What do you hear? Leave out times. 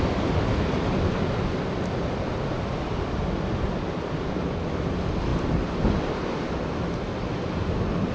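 Sea surf breaking and washing against a rocky shore, a steady noise, with wind buffeting the microphone.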